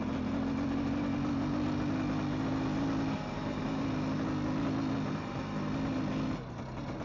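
IZh Planeta motorcycle's single-cylinder two-stroke engine running at a steady throttle while riding, with wind rushing past. The engine note eases off near the end.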